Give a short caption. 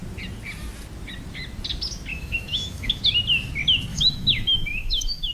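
Small birds chirping and singing over a low rumble. After a break comes a high insect-like chirping repeated at a steady pace.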